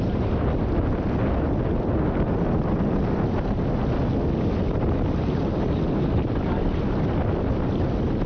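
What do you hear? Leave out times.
Steady wind blowing across a bow-mounted camera's microphone on a J24 sailboat sailing upwind, with the rush of water along the hull underneath. The noise holds even throughout, with no distinct events.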